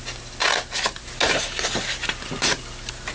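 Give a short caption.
Scissors snipping through white cardstock, cutting short slits and small notches up to score lines.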